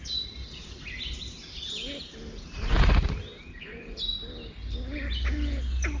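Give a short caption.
Many small woodland birds chirping and calling over a low rumble.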